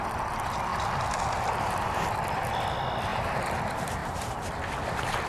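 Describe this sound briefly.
Fishing reel being cranked steadily to bring in a small hooked bass, a continuous whirring retrieve with a few faint clicks.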